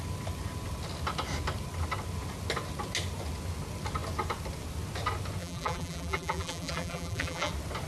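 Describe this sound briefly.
Irregular light clicks and ticks from the exposed mechanism of a disassembled Epson L210 inkjet printer being handled by hand, a few sharper clicks standing out, over a steady low hum.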